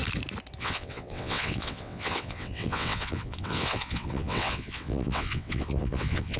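Metal screw-in ice anchor twisted by hand into ice, the ice crunching and crackling in quick irregular cracks as it fractures around the screw.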